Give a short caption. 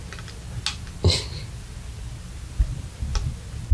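A blue parrotlet's beak tapping and pecking at a plastic juice bottle: scattered soft taps and clicks.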